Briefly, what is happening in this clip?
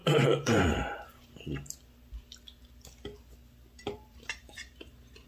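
A person eating at the table: chewing and a fork clicking and scraping on a plate while cutting pancakes.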